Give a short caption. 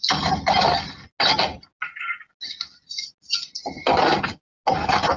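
Irregular scraping and clattering as a plastic bucket is handled and lifted, its loose contents rattling, in about a dozen short bursts with gaps between them.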